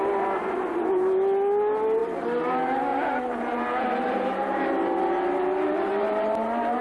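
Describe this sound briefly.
Engines of several 1988 Formula 1 cars running past, their notes overlapping.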